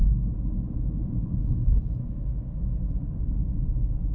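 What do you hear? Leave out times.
A car's engine and tyre road noise heard from inside the cabin while driving along an open road: a steady low rumble with a few faint clicks.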